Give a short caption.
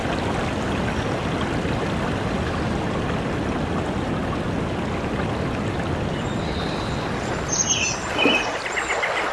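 A forest stream running.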